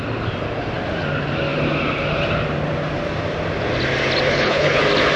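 A motor engine running steadily, its pitch drifting slightly, with a rushing hiss that swells louder in the second half.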